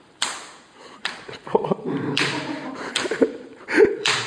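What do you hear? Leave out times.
Hand-slapping game: one player's hand smacks the other's outstretched hand and fingers, skin on skin, about a dozen sharp slaps at uneven intervals. Low voices murmur between the slaps.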